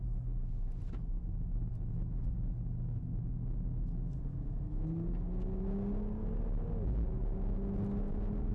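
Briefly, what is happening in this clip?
Nissan Fairlady Z NISMO's twin-turbo V6 accelerating on track over a steady low rumble.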